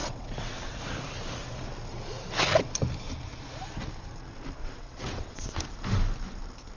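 Footsteps crunching through packed snow and onto snow-covered wooden steps, with a heavier thud near the end as a foot lands on the wooden floor.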